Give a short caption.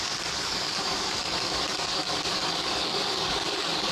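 Conic firework fountain spraying sparks: a steady hissing rush with scattered sharp crackles, growing gradually louder as the fountain builds up.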